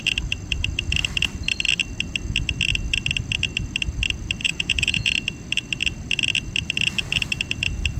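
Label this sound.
Geiger counter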